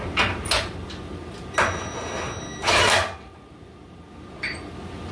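Short metallic clicks and knocks of hand tools working a bolt on a steel rear-suspension track-bar bracket, about six in all, the loudest a brief clatter about three seconds in.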